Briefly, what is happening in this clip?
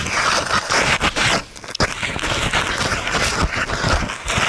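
Loud scraping and rustling of clothing and the camera against rock, with irregular knocks, as someone crawls through a tight cave passage.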